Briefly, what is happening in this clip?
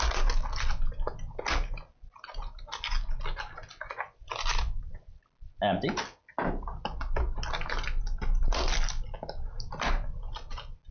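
Plastic shrink wrap crinkling and tearing as it is pulled off a trading-card hobby box, in irregular crackles.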